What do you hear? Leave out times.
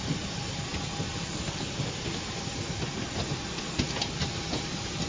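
Jet aircraft noise on an airport apron: a loud, steady rush with a thin high whine running through it.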